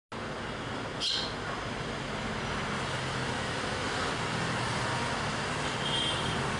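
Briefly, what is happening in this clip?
Steady traffic noise.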